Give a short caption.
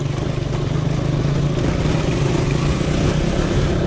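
Motorcycle engine running at a steady pitch while the bike is ridden along a rough dirt track.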